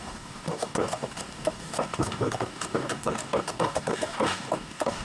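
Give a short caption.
Cleavers chopping on thick wooden chopping boards.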